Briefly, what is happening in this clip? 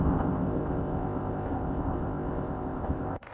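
Road and engine noise inside a moving car's cabin, in several short stretches that change abruptly.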